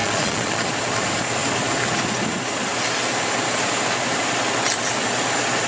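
Heavy fire-truck engine running steadily, a constant drone under a hiss.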